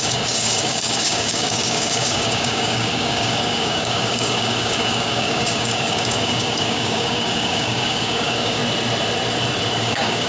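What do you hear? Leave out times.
Pork intestines cooking in a nonstick frying pan over a steady hum.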